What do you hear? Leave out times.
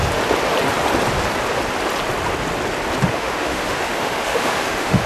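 Fast river water rushing and splashing around a canoe running through riffles.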